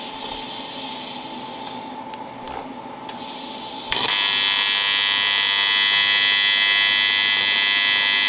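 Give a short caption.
TIG welding arc on aluminium, with the steady electric buzz of AC welding.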